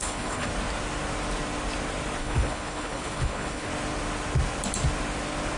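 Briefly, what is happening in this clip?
Sparse, quiet clicks of a computer mouse and keyboard.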